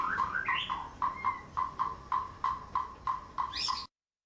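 A bird calling: a quick run of short repeated notes, about three a second, that cuts off suddenly about four seconds in.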